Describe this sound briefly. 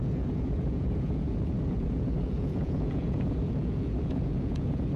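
Steady, loud low rumble of jet engines and rushing air heard inside an airliner cabin in flight.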